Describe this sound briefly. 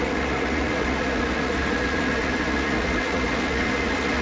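Crane's engine running steadily with a held whine while it hoists a grain dryer fan.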